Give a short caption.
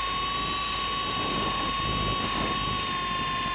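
MJX F45 RC helicopter's electric motor and rotor whining, heard from a camera strapped to its body.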